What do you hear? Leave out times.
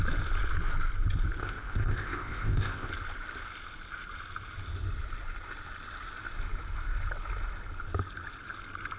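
Sea kayak under way in choppy water: water washing along the hull and paddle blades splashing, over a low rumble of wind on the deck-mounted microphone.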